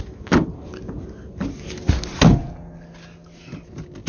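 Knocks and thumps from a pickup's front seat being handled and shifted: a sharp knock about half a second in, and the loudest thump about two and a half seconds in.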